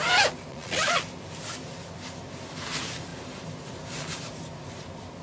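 Two quick rasping zips with rising pitch, a little under a second apart, then soft fabric rustling as a blanket is spread over a foam dog bed.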